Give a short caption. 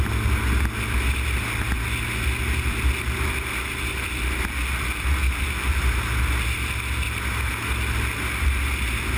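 Heavy wind buffeting and road noise on the microphone of a camera mounted outside a Honda Civic Type R EK9 driving at speed.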